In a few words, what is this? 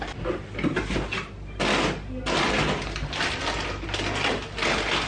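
plastic bag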